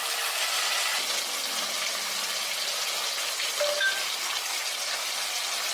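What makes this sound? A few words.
frying food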